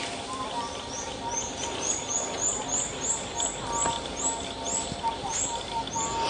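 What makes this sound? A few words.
bird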